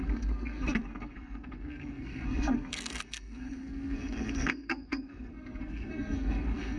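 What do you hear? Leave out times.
Off-road 4x4's engine running steadily at crawling speed over a rocky trail, with occasional knocks and clunks as the tires and suspension go over rocks.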